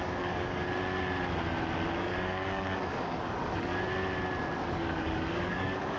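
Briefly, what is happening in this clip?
Tandem paramotor trike's engine and pusher propeller running in flight.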